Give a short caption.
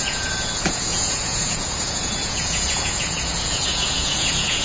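Insects chirping.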